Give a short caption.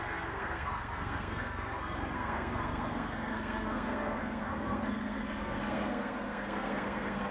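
AH-64D Apache attack helicopter flying a display, its rotor and twin turboshaft engines running loudly and steadily. The engine note slides down and back up in pitch as the helicopter passes and turns.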